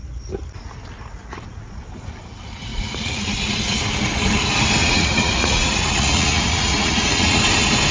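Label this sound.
firework fountain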